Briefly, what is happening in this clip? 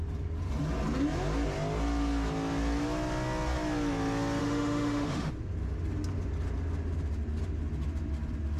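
Drag-race car engines running loudly, with a low steady drone between two spells of hard revving.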